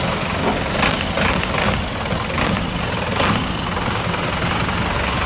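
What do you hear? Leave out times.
Engine of a small cab-over truck running at idle as the truck creeps close past at walking pace.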